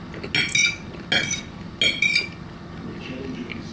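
Metal fork clinking against a plate while cutting into a taco: several sharp clinks, roughly a second apart.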